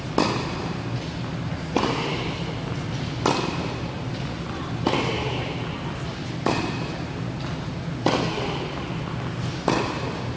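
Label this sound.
tennis ball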